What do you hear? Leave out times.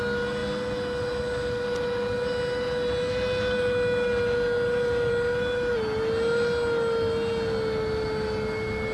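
Banana Hobby V-22 Osprey RC tiltrotor flying overhead, its electric motors and propellers giving a steady whine.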